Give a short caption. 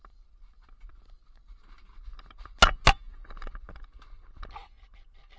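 Irregular scraping and clicking from objects being handled.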